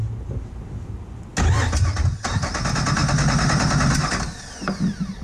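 Starter motor cranking a Jeep Wrangler TJ's 4.0-litre inline-six for about three seconds with a compression tester in one cylinder; the engine spins over without firing. It starts suddenly and winds down with a falling whine.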